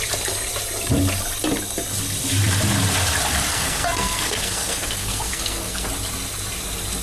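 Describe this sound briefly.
A kitchen tap runs into a stainless steel sink while shrimp are swished by hand in a steel bowl to rinse off tapioca starch.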